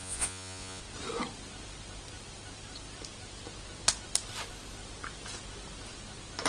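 Small screw and screwdriver clicking and tapping against the model's frame parts while trying to seat the screw: a few short, sharp clicks, mostly in pairs, with a soft rustle about one and a half seconds in.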